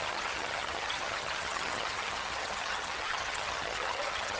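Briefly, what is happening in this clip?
Shallow river water running steadily over stones and pebbles, an even rushing babble.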